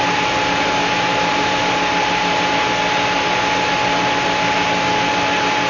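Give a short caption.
TIG welding arc from a Miller Dynasty 350 burning steadily on stainless sanitary tubing at a set, unpulsed current: an even hiss with a steady high tone through it.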